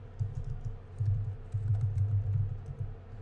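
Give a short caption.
Typing on a computer keyboard: irregular runs of keystroke clicks with soft low thuds.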